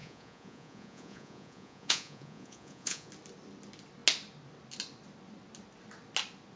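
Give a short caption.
Cooked crab leg shells cracking and snapping as they are broken apart by hand: about seven sharp cracks at irregular intervals.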